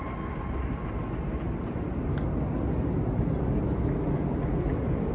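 Steady, low rumbling ambience of a large stadium with no distinct events, growing slightly louder after about two seconds.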